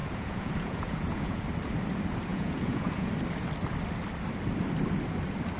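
Wide, shallow, stony river flowing close by: a steady rush of water with a strong low rumble.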